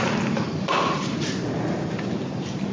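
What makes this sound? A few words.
knock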